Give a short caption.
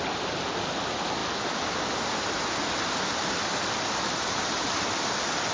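Shallow mountain stream rushing and splashing over rocks, a steady loud wash of water.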